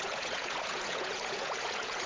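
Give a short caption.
Steady, unchanging sound of running water, like a stream, with nothing below a low-mid cutoff. It serves as the masking background of a subliminal audio track.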